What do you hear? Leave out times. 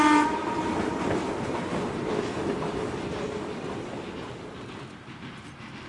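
Steam locomotive whistle heard from a car behind the engine, blowing a long blast, another long, a short and a final long, the grade-crossing signal, each blast sagging in pitch as it ends. After the last blast the train runs on with wheels clicking over the rail joints, fading away.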